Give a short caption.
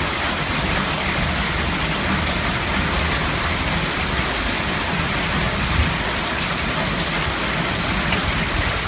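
Steady rain from a squall-line thunderstorm pouring down and splashing on the porch, sidewalk and plants.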